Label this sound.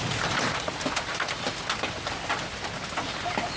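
rooster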